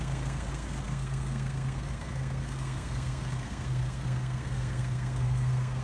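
A 1999 Kubota M9000's four-cylinder diesel engine idling steadily.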